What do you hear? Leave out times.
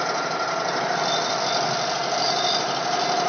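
Portable band sawmill's engine running steadily.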